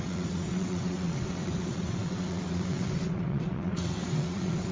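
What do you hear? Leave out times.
Spray gun hissing as activator is sprayed over the hydrographic film floating on the dip tank.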